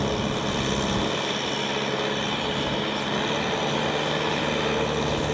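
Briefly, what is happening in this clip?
Kubota M6040SU tractor's diesel engine running at a steady speed under load, pulling a disc plough through wet paddy mud.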